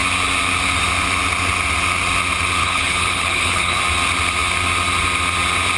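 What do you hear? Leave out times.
Gyroplane engine and propeller running steadily in cruise flight, with wind rushing past an on-board camera.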